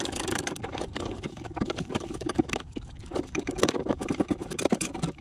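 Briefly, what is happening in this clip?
Wrench and bolt work on steel: a dense, irregular run of clicks and scrapes as bolts are turned out.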